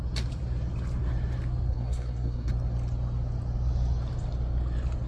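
Steady low hum of running ship machinery from vessels moored at the quay, with a few faint clicks.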